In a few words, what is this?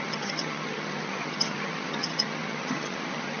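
computer keyboard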